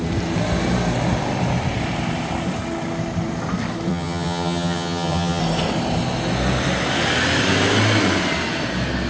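Vehicles passing at a level crossing: steady road-traffic noise that swells in the second half as a van drives past close by.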